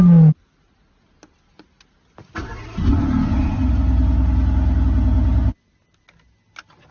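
A car engine revving with a falling pitch, cut off abruptly. After a pause, an engine starts and runs at a steady high idle for about three seconds, then cuts off suddenly.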